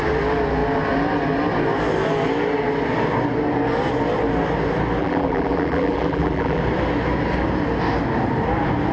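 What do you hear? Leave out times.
Dirt late model race car's V8 engine running at low, slightly wavering revs, heard from inside the cockpit as the car rolls slowly off the track after racing.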